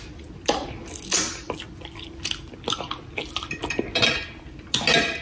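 A person chewing food close to the microphone, with irregular wet mouth smacks and clicks. A few are louder, about a second in and again around four and a half seconds in.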